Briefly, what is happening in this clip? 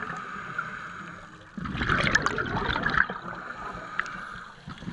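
Scuba diver breathing through a regulator underwater.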